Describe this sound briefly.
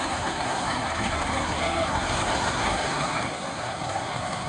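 Fiatagri 180-90 tractor's six-cylinder diesel engine running steadily while pulling a deep plough.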